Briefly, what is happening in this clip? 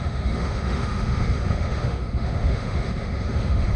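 Motorcycle being ridden at steady road speed, heard from a camera on the bike: wind rush over the microphone with the engine's low drone underneath, with no gear changes or revving.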